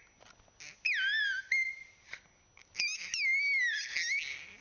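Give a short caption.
Baby squealing with laughter: a run of about five high-pitched shrieks.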